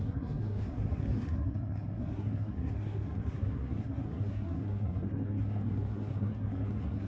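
A car driving on the highway: steady engine and road noise with a constant low drone.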